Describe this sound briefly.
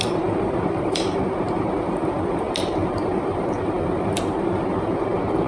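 Sporadic small sharp clicks and soft sticky squishes from a peeled banana being handled, over a steady room hiss.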